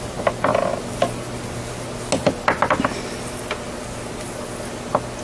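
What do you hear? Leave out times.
Scattered sharp clicks and taps from handling small fly-tying materials and tools at the bench.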